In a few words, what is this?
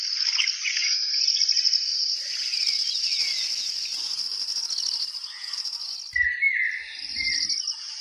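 insects and birds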